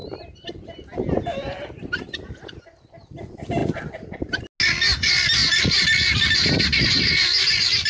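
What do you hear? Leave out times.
Helmeted guinea fowl calling with harsh, rapidly repeated cries.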